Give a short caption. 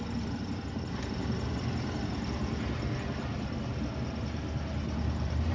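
Engine of a 4x4 running at low speed as it crawls along a rough dirt trail.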